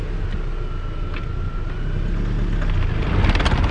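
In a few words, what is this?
car engine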